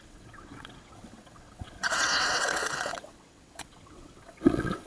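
Muffled underwater sound through a waterproof camera housing. A sustained rush of water or bubble noise lasts about a second from two seconds in, and a shorter burst of water noise comes near the end as the camera nears the surface.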